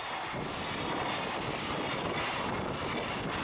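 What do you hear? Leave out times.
A JR Freight EF210 electric locomotive's container freight train passing at close range.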